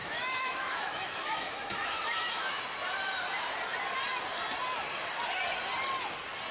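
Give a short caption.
Court sound from a wheelchair basketball game: players' voices calling across the court, with a few sharp knocks.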